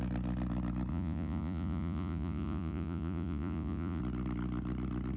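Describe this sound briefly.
Honda CB1000R Black Edition's inline-four engine idling steadily after a cold start, through a full aftermarket exhaust system.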